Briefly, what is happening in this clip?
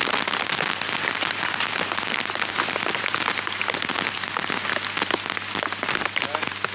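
Rain falling on river water and wet wooden planks, a steady dense patter of drops.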